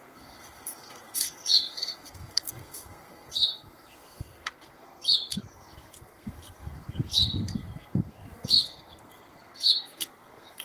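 A garden bird chirping repeatedly, one short high chirp every second or two. Under it are low, muffled close-up eating noises of chewing and cutlery, loudest about seven to eight seconds in.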